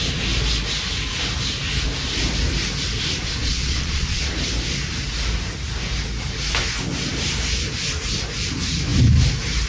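Cloth duster wiping chalk off a chalkboard: faint, repeated rubbing strokes. There is a sharp click about seven seconds in and a short, soft low thump near the end.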